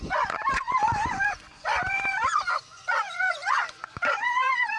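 Sled dogs yelping and howling: a string of high, wavering calls, one after another.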